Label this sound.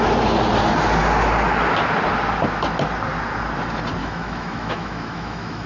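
car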